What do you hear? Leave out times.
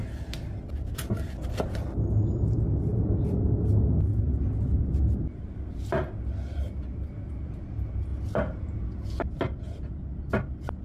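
Kitchen knife cutting dragon fruit on a wooden cutting board.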